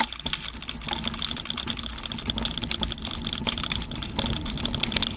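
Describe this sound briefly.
Mountain bike descending a bumpy dirt and grass track: wind rushing over the handlebar-mounted camera's microphone, with tyre rumble and frequent knocks and rattles from the bike jolting over the ruts.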